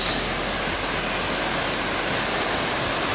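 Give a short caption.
Steady, even rushing hiss of falling water from waterfalls.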